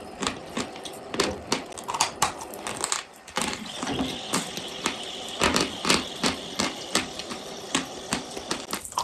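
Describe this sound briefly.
A sawn stick of eating chalk being bitten and chewed close to the microphone.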